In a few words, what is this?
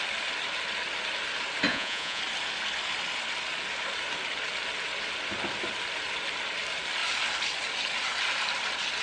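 sizzling food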